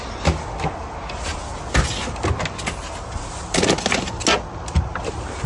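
Cabinet mini-fridge door clicking open, then plastic food containers with snap-on lids knocking and clattering as they are handled and pulled out, several short knocks in all.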